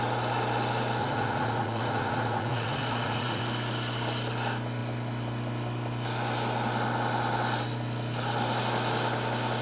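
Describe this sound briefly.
Belt grinder with a small-wheel attachment running while a folding-knife handle assembly of titanium liners and canvas Micarta scale is pressed against the belt to grind the edges flush; the grinding swells and eases as the piece is worked over the wheel.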